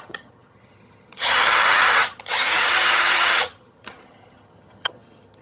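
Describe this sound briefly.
Handheld electric drill boring into a metal block, run in about seven separate bursts.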